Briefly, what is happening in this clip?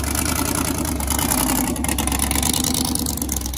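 LSX V8 in a square-body GMC no-prep drag pickup idling with a choppy, uneven beat.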